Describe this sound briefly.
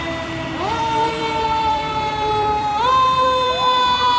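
Fire apparatus diesel engines running as the rigs pull out.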